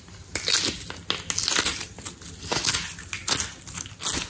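Slime being squeezed and pressed by hand, giving a run of crackling pops, with about five sharper ones.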